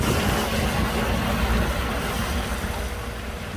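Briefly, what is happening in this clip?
Motor yacht's engines running as it cruises close past.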